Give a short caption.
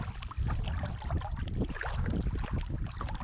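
Strong wind buffeting the microphone in a heavy, steady rumble, with irregular splashing and slapping of choppy water around an Ally canoe being paddled into the wind.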